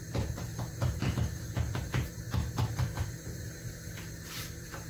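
Hands patting and slapping a ball of soft batbout bread dough to flatten it into a thin round: a quick run of about a dozen soft smacks over roughly three seconds.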